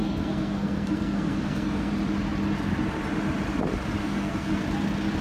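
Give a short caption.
Steady low mechanical hum over outdoor background noise.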